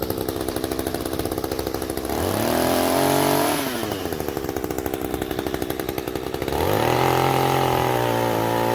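Small two-stroke gas chainsaw idling with a fast pulsing note, revved up twice, about two seconds in and again about six and a half seconds in, each time rising in pitch, holding, then falling back to idle, while branches are cut from a tree.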